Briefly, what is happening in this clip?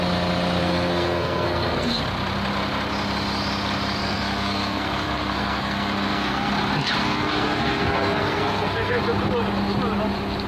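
Dresser crawler excavator's diesel engine running steadily while it holds the slung boat, its note stepping down and back up several times as the load on it changes.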